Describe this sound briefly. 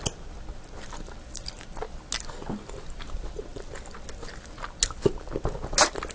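Close-miked biting and chewing on spicy braised beef feet: chewy, gelatinous meat gnawed off the bone, with many irregular sharp clicks and crunches.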